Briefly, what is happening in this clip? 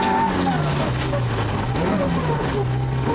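Toyota Corolla rallycross car's engine heard from inside the cabin, running at high revs.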